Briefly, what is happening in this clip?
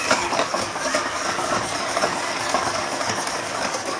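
Wire whisk beating a matcha custard mixture in a stainless steel bowl, the wires scraping and clicking against the metal.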